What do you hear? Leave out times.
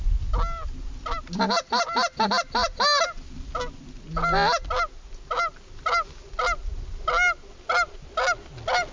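Canada geese honking and clucking in quick, repeated calls.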